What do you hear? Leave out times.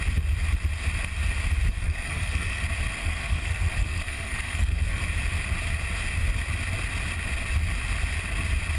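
Toyota Tacoma pickup driving fast along a sandy dirt trail, heard from a hood-mounted camera: a loud, steady rumble of engine, tyres and wind.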